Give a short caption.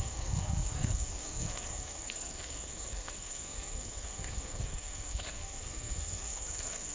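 Crickets chirring in a continuous high-pitched drone.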